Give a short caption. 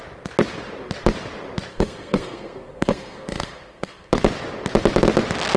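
Zena Colour Box 100-shot compound fireworks cake firing.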